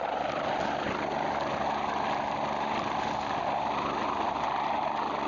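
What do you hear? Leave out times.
Helicopter running, a loud, steady wash of rotor and engine noise with a constant low hum.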